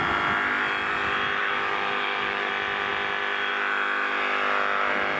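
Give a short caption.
Flex FX2271 24-volt brushless cordless reciprocating saw running steadily with its front end under water, a steady motor whine over water churning and splashing. The saw is still running normally after nearly an hour and a half in the water.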